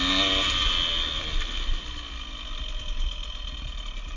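Small dirt bike's engine running under way, holding a steady note briefly before the throttle eases off about half a second in, then settling to a quieter low rumble about two seconds in.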